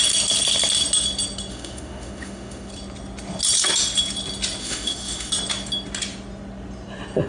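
Small dog's collar tags jingling in two short bursts as it moves, one at the start and another about three and a half seconds in, over a steady low hum.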